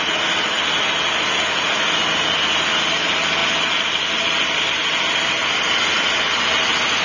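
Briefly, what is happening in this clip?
Diesel engine of a loaded Mitsubishi cargo truck running with a steady drone as the truck climbs slowly up a steep grade.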